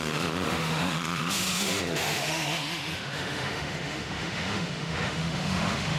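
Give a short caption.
Several motocross bike engines racing, revving hard with the pitch rising and falling as the riders shift and work the throttle through the turns.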